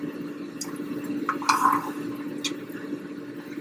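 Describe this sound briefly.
A black spoon stirring a thin, milky pasta soup with green salsa in a nonstick pan: wet sloshing with a few light knocks of the spoon against the pan, over a steady low hum.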